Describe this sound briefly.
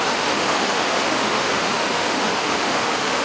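Small waterfall spilling over a rock ledge and cascading down boulders: a steady, even rush of water.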